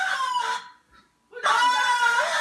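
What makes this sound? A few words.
sound effect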